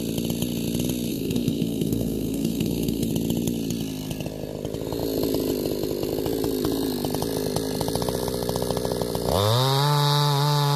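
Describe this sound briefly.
Two-stroke chainsaw running at a low, rough speed.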